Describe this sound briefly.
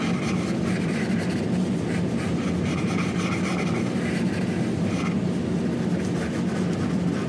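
Pencil sketching on paper: light scratchy strokes.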